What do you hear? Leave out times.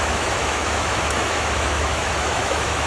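Shallow river rapids rushing steadily over rocks, with a low rumble under the water noise.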